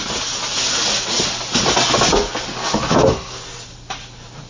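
Thin plastic protective bag rustling and crinkling as it is pulled off a boxed monitor, with a few sharper crackles about two to three seconds in, then quieter near the end.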